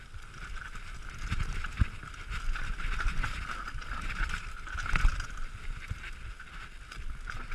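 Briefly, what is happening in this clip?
Mountain bike descending a rough dirt trail at speed: wind buffeting the microphone and the bike rattling over roots and bumps with repeated knocks.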